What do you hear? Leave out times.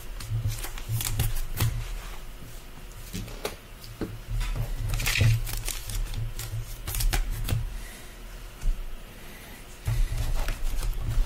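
Hockey trading cards being handled and flipped through by hand: light rustling and sliding of cards and clear plastic, with scattered soft clicks and taps against the tabletop.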